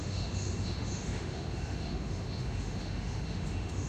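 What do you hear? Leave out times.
Small birds chirping over and over against a steady low background rumble, with a few sharp clicks.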